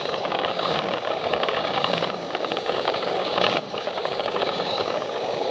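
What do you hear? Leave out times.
A battery-powered Plarail toy train running on plastic track, heard up close from on board. Its small motor gives a steady high whine under constant rattling and frequent small clicks from the wheels and gears on the track.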